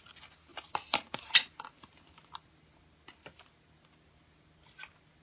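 Fold-out cardboard VR viewer being handled and folded up: a quick run of light clicks and taps of card, thickest in the first two seconds, then a few scattered taps.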